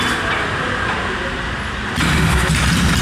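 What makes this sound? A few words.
motorcycle engine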